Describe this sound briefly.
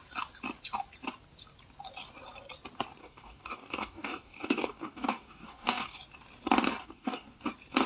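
Close-miked crunching and chewing of hard ice balls.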